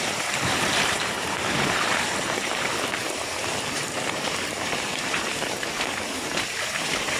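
Heavy rain pouring down in a cloudburst: a steady, even hiss.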